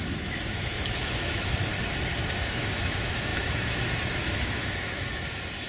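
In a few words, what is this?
diesel locomotive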